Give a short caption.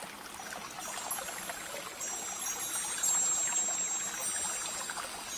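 Flowing stream water.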